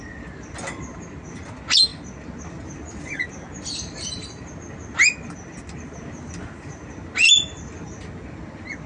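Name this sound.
myna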